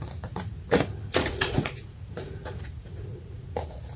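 Scissors snipping through folded white card, a handful of short cuts at irregular intervals.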